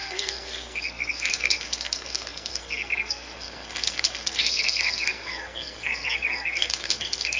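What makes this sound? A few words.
birds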